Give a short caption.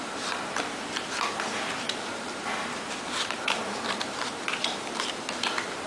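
Playing cards being handled and dealt from small piles onto a hardwood floor: irregular light clicks and taps as cards are slid off, snapped and set down, a few at a time.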